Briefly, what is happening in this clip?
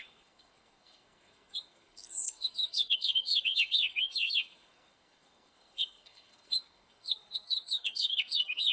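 Male house finch singing.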